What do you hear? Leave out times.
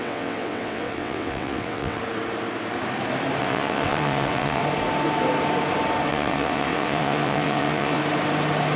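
Electric air blower running steadily, driving a jet of air up through a long tube: a rushing of air over a steady motor hum.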